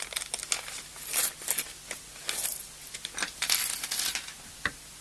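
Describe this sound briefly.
Handling noises on a workbench.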